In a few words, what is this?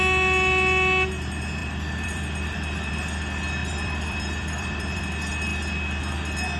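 train horn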